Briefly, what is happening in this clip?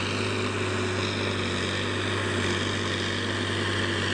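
Massey Ferguson 6480 tractor's six-cylinder diesel engine running steadily under heavy load while pulling a subsoiler through the ground.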